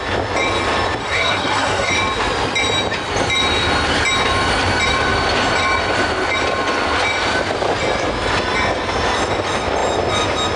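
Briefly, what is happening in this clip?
A slow-moving train of a CSX diesel locomotive and a caboose passing close by: a steady low engine rumble with wheels clacking over the rail. Thin high squeals rise and fall slowly through it.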